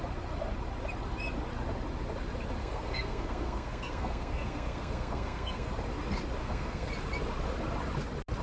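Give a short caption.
Passenger train running, heard from the driver's cab.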